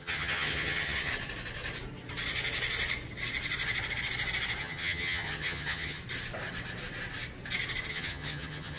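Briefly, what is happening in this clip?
Pencil scratching on drawing paper in back-and-forth shading strokes, faint.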